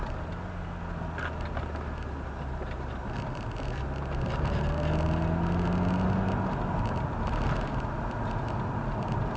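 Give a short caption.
A car's engine and tyre noise heard from inside the cabin while driving a winding country road.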